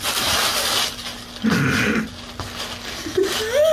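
Crumpled tissue paper rustling and crinkling as a cat pushes and paws through it. Near the end a long pitched vocal sound rises and then holds steady.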